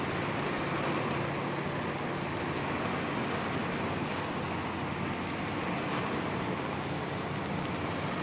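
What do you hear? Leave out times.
Steady drone of running machinery, with a low hum under a broad rushing noise.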